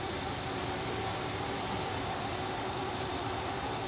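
A steady, even mechanical roar in the background, with a few faint steady tones running through it.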